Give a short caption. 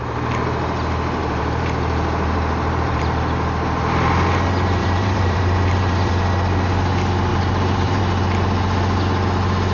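Tractor engine running steadily with a low hum.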